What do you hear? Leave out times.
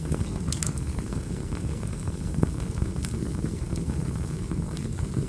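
Wood fire burning in a fireplace: a steady low rumble of the flames with irregular sharp crackles and pops from the burning logs.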